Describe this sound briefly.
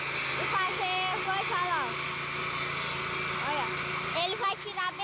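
Portable sawmill's engine running steadily as its cutting head saws along a log, with a steady pitched hum.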